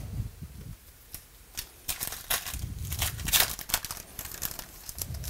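Foil wrapper of a basketball trading-card pack being torn open by hand, crinkling and rustling as it is pulled apart and the cards are slid out, loudest around the middle.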